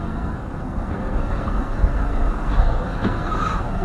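Steady low road and engine rumble of a car driving, heard from inside the cabin through a dashcam microphone.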